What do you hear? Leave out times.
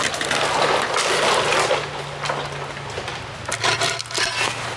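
Hand saw cutting through a small tree trunk in runs of quick back-and-forth strokes, with a few sharp cracks of wood between them.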